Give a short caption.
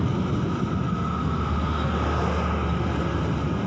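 Passenger train coaches rolling past on the rails: a loud, steady rumble of wheels on track, with a thin steady tone above it.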